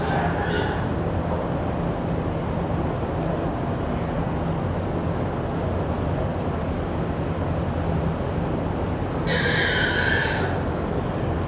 源城里, Yuli Township - under the railroad tracks
under the railroad tracks, Next to a pig farm, Traffic Sound, Train traveling through
Zoom H2n MS +XY
Hualien County, Taiwan, 7 September 2014